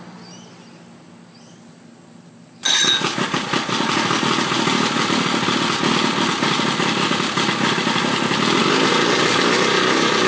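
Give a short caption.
Johnson 55 hp Sea Horse two-stroke outboard starting.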